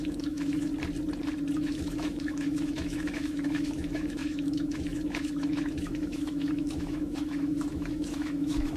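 Water pouring from a leather canteen into a man's mouth and spilling over his face, a running gargle with many small splashes and drips over a steady low hum. Near the end a short voice-like sound comes in.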